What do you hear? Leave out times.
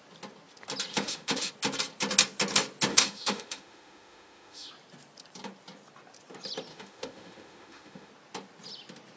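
Dog scratching and pawing at a metal wall-mounted post box, three bouts of rapid clattering and rattling.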